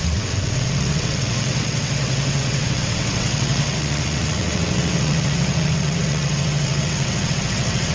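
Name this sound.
truck engine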